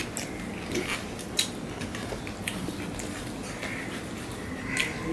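Eating sounds from a person eating rice and fish curry by hand: chewing and wet mouth sounds, with fingers mixing rice against a steel plate and scattered small clicks.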